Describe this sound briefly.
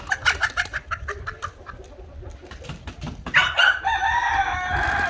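A rooster crowing.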